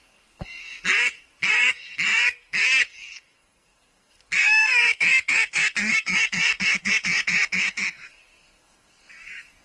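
Duck call sounded in a mallard hen's pattern: four long quacks, then after a short pause a fast run of about twenty quacks that trails off. It is a hunter calling ducks in to the decoys.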